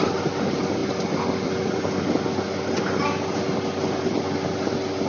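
A steady machine hum with a few faint ticks.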